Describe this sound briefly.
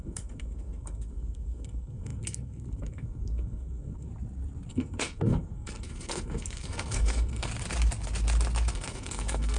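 Crinkling of foil-and-plastic instant-noodle seasoning sachets being handled, torn open and shaken out over the noodles.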